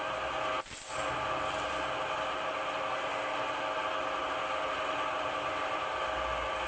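A machine running with a steady hum, several even tones over a constant hiss, broken by a brief dip about half a second in.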